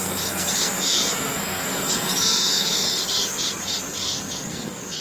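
Class 150 diesel multiple unit pulling out of the station, its underfloor diesel engines running under power and its wheels rolling over the rails in a steady wash of noise with a high hiss, easing a little near the end.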